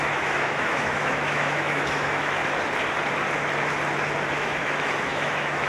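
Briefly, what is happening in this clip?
A large crowd applauding, with dense clapping that holds steady throughout.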